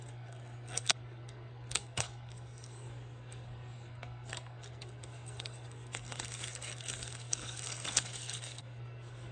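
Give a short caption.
Hands unboxing an Apple Pencil and iPad mini: scattered clicks and taps of cardboard packaging.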